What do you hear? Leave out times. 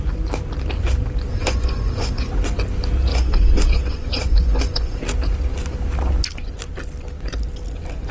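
Close-miked eating sounds: chewing and biting mouthfuls of mansaf rice with yogurt-sauced lamb, with crisp crunches of fresh cucumber and the wet squish of fingers pressing rice into balls.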